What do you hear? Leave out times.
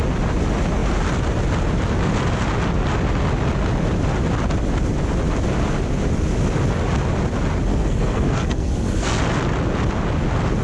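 Motorcycle riding at steady highway speed: wind rushing over the microphone mixes with a low, even engine and road drone.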